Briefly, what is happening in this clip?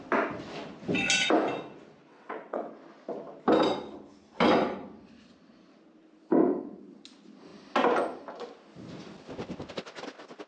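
Irregular knocks and clanks of hard objects being handled and set down, some ringing briefly.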